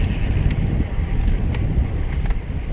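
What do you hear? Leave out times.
Wind buffeting the camera microphone of a moving road bike: a steady low rumble that swells and dips, with a few faint ticks.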